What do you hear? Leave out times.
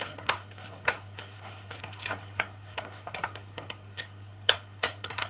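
Irregular small clicks and taps of a screwdriver working screws into a CPU cooler's mounting bracket on a motherboard.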